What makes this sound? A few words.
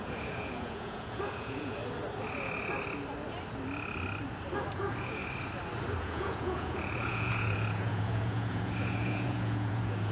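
animal call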